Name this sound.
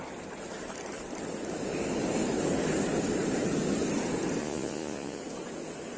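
ocean waves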